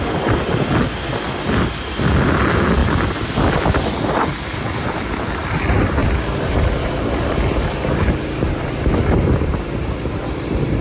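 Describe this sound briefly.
City street traffic running past.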